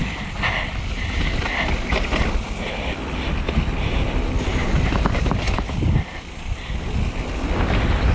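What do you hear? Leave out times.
Wind rushing over the camera microphone of a mountain bike descending a dirt trail, mixed with tyres on dirt and the rattle and clack of the bike over braking bumps and rocks.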